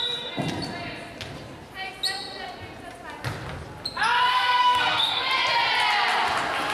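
Volleyball rally in an echoing gym: a short whistle blast near the start, then thuds of the ball being hit. From about four seconds in, players shout and spectators cheer loudly as the point is won.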